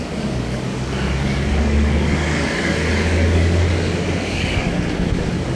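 Street traffic: a motor vehicle's low engine hum that builds about a second in and fades away near the end, over general street noise.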